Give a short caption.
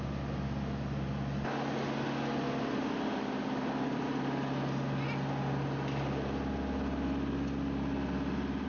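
A steady low mechanical hum from a vehicle or street machinery, with faint voices over it.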